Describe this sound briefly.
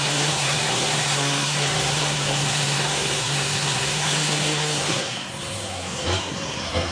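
Allis-Chalmers D21 farm tractor's diesel engine pulling a weight-transfer sled under full load, running hard and steady with a high whine climbing in pitch.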